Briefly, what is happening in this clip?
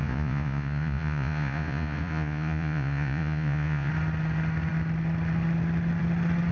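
Bambino kart's 50cc Comer two-stroke engine heard close up at racing speed.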